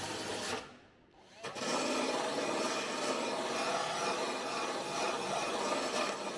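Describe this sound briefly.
Cordless drill spinning a small wire brush against the steel bodywork of a Ford Capri, scrubbing off surface rust.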